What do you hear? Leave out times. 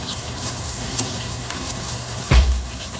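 Sole fillets coated in egg sizzling in olive oil in a nonstick frying pan: a steady hiss with many fine crackles, over a low steady hum.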